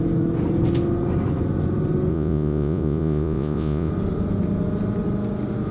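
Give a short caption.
2009 Hess Swisstrolley 3 articulated trolleybus running between stops, its electric drive whining with a pitch that slowly falls, rises and levels off with speed, over road rumble and occasional clicks and rattles.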